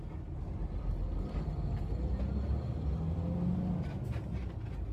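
Semi truck's diesel engine running with a steady low rumble, heard from inside the cab while the truck is under way.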